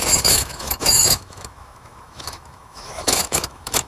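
Aluminium tent pegs jangling together in their small nylon drawstring bag as it is handled. There are several short jangles, the loudest in the first second and a half and more after about three seconds, with the bag rustling.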